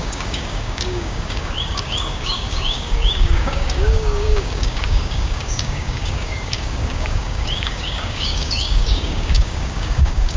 Soundscapes > Nature
German Woods Spring
Birds singing on the Mauerweg, Berlin, Germany. Recorded with a phone.